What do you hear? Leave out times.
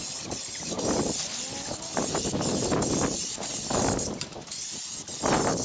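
Air-fed spray gun spraying Raptor bed-liner coating, hissing in short bursts as the trigger is pulled and released over and over.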